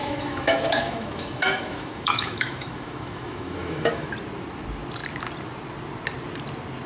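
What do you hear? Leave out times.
Milk being poured from a jug into glasses, with a few light clinks and knocks of the vessels against glass.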